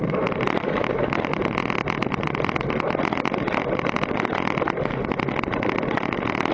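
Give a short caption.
Steady rush of riding wind on a Contour+2 action camera's microphone, mixed with a dense fine rattle and clatter as the mountain bike runs fast over a dry dirt trail.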